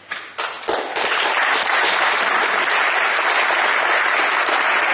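Audience applauding: a few scattered claps, then a full round of clapping from about half a second in, easing off near the end.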